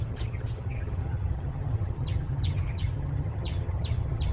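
A bird calling: a run of six short, steeply falling chirps from about two seconds in, over a steady low rumble.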